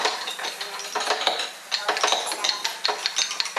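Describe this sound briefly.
Thin steel carving point scraping and picking at a small wooden carving, many quick scratchy strokes in spurts with brief pauses.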